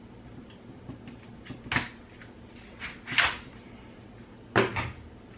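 Hard plastic clicks and knocks as the batteries are unlatched and pulled out of the back of a DJI Inspire 2 drone: a handful of short, sharp knocks a second or so apart, with fainter ticks between them.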